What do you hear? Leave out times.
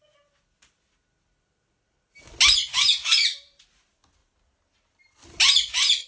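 Indian ringneck parakeet screeching.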